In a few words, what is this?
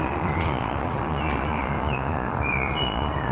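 bird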